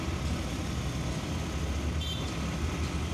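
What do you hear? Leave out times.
A vehicle driving through slow town traffic, heard from inside the cabin: a steady engine rumble and road noise.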